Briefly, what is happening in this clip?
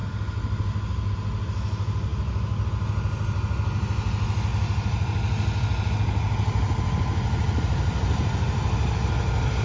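Diesel locomotive working as a distributed-power (DPU) unit in a slow freight train.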